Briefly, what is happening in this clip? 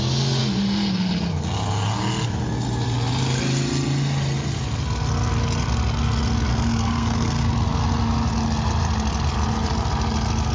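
Monster truck engines at full throttle, revving hard with the pitch climbing and dropping again and again as the trucks race. Past the two-thirds mark it settles into a steadier low engine rumble.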